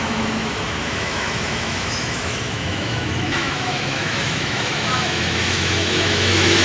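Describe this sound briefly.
A motor vehicle passing on the street.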